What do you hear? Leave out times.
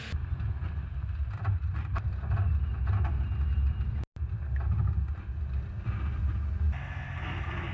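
Semi truck pulling a grain trailer, heard from beside its rear wheels: a deep steady rumble of diesel engine and tyres on a rough lane.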